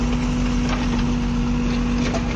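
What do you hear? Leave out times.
JCB backhoe loader's diesel engine running at a steady speed while it works the backhoe arm, digging soil and loading it into a tipper truck.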